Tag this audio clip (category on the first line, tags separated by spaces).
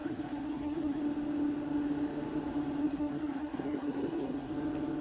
Sound effects > Vehicles
rails tram vehicle